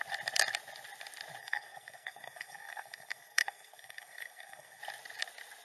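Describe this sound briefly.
Underwater sound picked up by a submerged camera: a steady rushing hiss with scattered sharp clicks and crackles.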